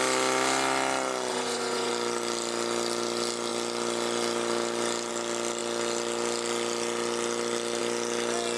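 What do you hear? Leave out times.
Portable fire pump engine running hard at high revs, driving water through the hoses to two spraying jets.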